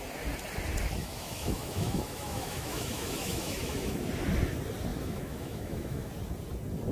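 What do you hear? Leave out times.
Wind buffeting the microphone in gusts over the wash of the sea.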